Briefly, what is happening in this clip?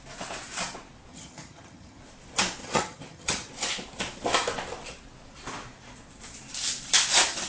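Trading cards and packaging being handled: a string of sharp taps, clicks and rustles of cards, cardboard box and foil packs.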